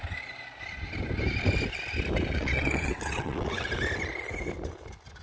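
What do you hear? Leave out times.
Electric RC stadium truck running.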